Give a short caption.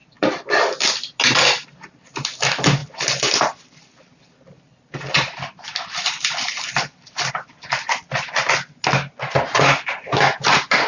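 Hands handling and opening a cardboard hockey card box and taking out its foil pack: irregular short rustles, taps and clicks.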